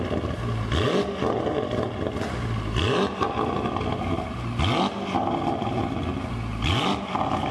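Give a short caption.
Twin-turbo V8 of a Porsche 971 Panamera GTS fitted with a catless downpipe and valvetronic cat-back exhaust, blipped repeatedly.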